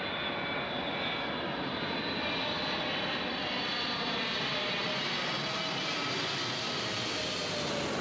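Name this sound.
jet airliner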